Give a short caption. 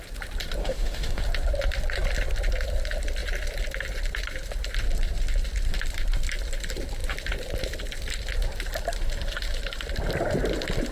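Underwater sound heard by a submerged camera: a muffled water rush with many scattered sharp clicks and crackles throughout.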